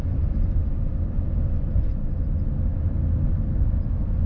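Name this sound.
vehicle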